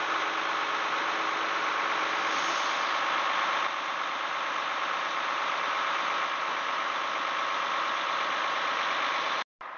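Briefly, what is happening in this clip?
Engine of the crane lorry running steadily under load, driving the hydraulic crane as it hoists a truck.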